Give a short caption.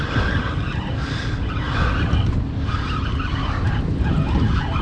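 Spinning fishing reel whirring under load as a hooked fish pulls against a bent rod, over a steady low rumble.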